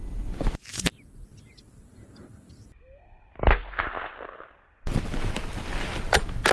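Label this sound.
rifle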